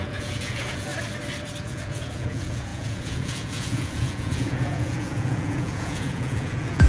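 Outdoor background noise: a steady low rumble with a hiss over it, and one sharp low thump near the end.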